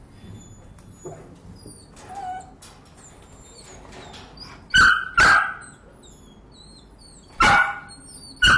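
A dog barking: four sharp barks, two in quick succession about four and a half seconds in, then two more about a second apart near the end.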